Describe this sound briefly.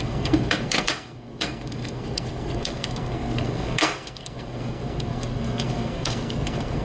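Plastic snap clips of a Samsung NP305V laptop's top case clicking and popping loose as the case is pried apart with a flat screwdriver: irregular sharp clicks, a few louder snaps among them, over a steady low hum.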